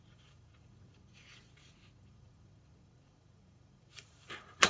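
Paper trimmer's scoring blade drawn along cardstock with a faint scrape, then a few sharp clicks and taps near the end as the trimmer and card are handled, the loudest a single sharp click.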